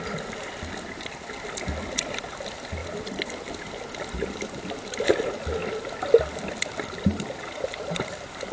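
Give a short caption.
Water moving and gurgling around a camera recording underwater, an uneven wash of sound with many scattered small clicks.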